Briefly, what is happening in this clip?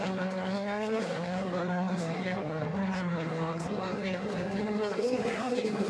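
Several rallycross supercars racing in a close pack, their engines revving hard with pitches rising and falling through gear changes and corners.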